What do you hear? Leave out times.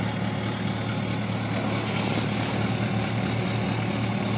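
Mobile crane's diesel engine running steadily while it holds a heavy steel mould on its hook, a low, even hum.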